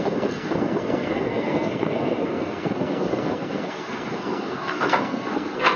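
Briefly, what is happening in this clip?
Heavy construction vehicles running and moving along, a steady engine-and-machinery rumble.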